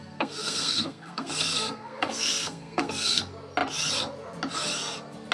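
Stanley No. 80 cabinet scraper pushed repeatedly along a wooden walking-stick shaft: about seven short rasping scrapes, roughly one a second, each stroke lifting fine shavings as it refines the rounding of the shaft.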